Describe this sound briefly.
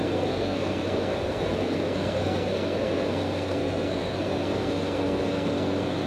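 X-Air Hanuman ultralight's engine and propeller running steadily in flight, heard from inside the cockpit as a constant drone with rushing air.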